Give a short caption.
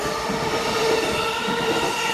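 E233 series electric train pulling away and gathering speed, its traction motors whining in several tones that slowly rise in pitch, with wheels clacking over the rails.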